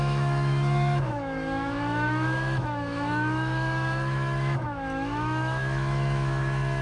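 BMW M5 E60's V10 engine revving hard while the car drifts, heard from inside the cabin. The revs are held steady, then drop and climb again three times as the throttle is worked, and are held steady once more near the end.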